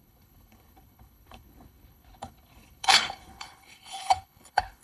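Pen parts being handled in a pen press: a few light clicks, then a brief scraping rattle of metal and wood about three seconds in as the pen body is taken out of the press, a second rattle a moment later, and a sharp knock near the end.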